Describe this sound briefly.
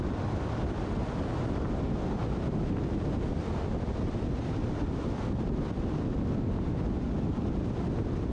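Steady wind rushing over the microphone of a camera on a moving scooter, with the scooter's engine running underneath.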